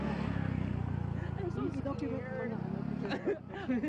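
Several people talking and laughing over a steady low hum, like an engine idling, that drops away about three and a half seconds in.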